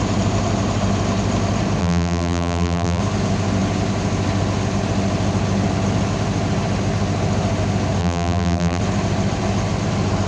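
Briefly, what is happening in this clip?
Truck-mounted mobile crane's engine running at a steady speed, an even low hum that does not change.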